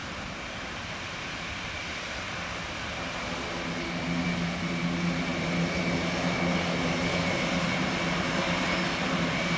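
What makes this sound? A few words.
turboprop aircraft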